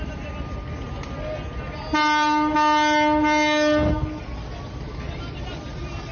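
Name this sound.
ship horn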